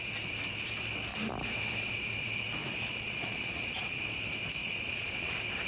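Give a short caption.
Crickets trilling steadily, a faint continuous high-pitched chorus.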